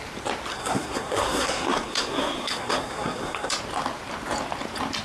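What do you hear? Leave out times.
A person eating close to the microphone: chewing and biting food, with many irregular crunches and clicks.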